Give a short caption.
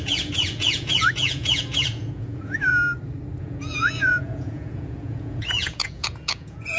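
Indian ringneck parakeet squawking.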